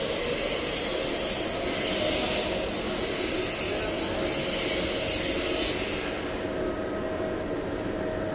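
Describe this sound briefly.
Electric overhead crane running steadily, carrying a suspended lifting beam, with a steady mechanical whine and rumble from its motors and wheels on the rails.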